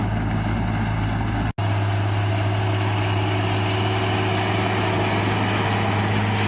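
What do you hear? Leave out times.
International 1256 tractor engine running steadily at working speed, driving a New Holland 790 forage harvester as its hay pickup feeds cut hay into the chopper.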